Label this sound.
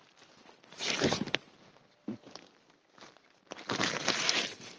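tarp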